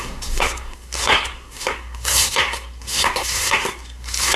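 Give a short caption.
Chef's knife slicing green cabbage into thin shreds on a wooden cutting board, each cut ending in a sharp knock on the board.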